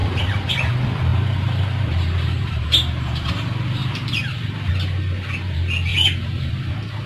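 Caged parakeets giving a handful of short, high chirps and tweets, spaced a second or two apart, some falling in pitch, the loudest about two and a half seconds in. A steady low hum runs underneath.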